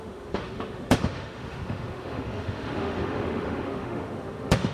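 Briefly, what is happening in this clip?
Aerial firework shells bursting.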